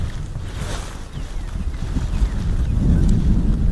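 Wind rumbling on the microphone, a little stronger in the second half, with a few faint high chirps.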